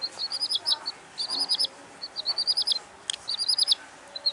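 Baby chickens peeping: quick runs of four to six high-pitched chirps, each chirp falling slightly in pitch, the runs repeating about once a second.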